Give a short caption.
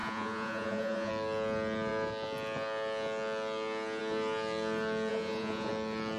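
Cruise ship horns sounding in a sail-away horn exchange.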